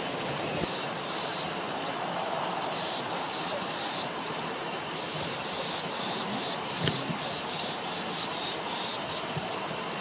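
An insect, such as a cricket, trilling in one steady, unbroken high-pitched note, with shorter, broken buzzes from other insects above it in the second half.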